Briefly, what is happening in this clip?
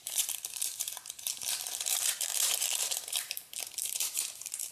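Foil wrapper of a Pokémon trading card booster pack crinkling and tearing as it is opened by hand, with irregular crackling.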